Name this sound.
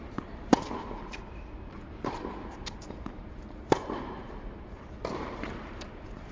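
tennis ball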